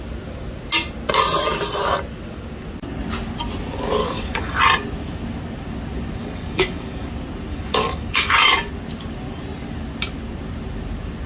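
A metal spoon scraping and scooping wet, sugared diced nectarines in a cooker pot and dropping them into a glass jar, with several sharp clinks of the spoon between short stretches of scraping.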